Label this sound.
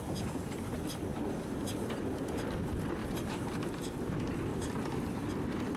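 steam locomotive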